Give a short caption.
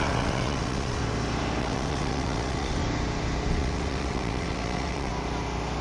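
A small engine running steadily.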